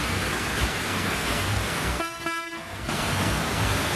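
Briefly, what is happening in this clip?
Heavy rain hissing steadily.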